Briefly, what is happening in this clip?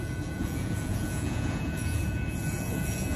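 Freight train of autorack cars rolling steadily past a grade crossing, a continuous loud rumble of wheels on rails, with thin steady high-pitched tones above it.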